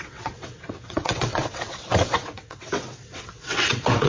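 Scattered light clicks, knocks and rustles of handling, with a louder cluster of knocks about three and a half seconds in.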